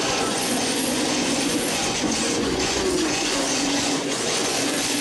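Onboard sound of a rear-wheel-drive RC drift car: the electric motor and drivetrain whine, cutting in and out and sliding up and down in pitch with the throttle. Under it runs a steady hiss of the hard drift tyres sliding on the smooth floor.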